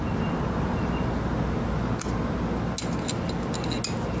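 Metal hand tools clinking: a socket wrench and loose sockets being picked up and handled, a handful of light, sharp clinks from about two seconds in. A steady low background hum runs underneath.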